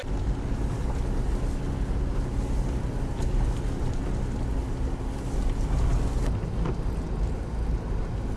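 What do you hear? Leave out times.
Vehicles driving on a snowy road.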